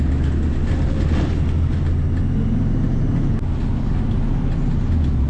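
City bus driving along, heard from inside the passenger cabin: a steady low engine and road rumble.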